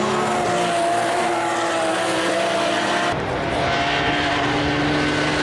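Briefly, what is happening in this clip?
Racing cars passing at speed, their engines running hard at high revs with shifting pitch.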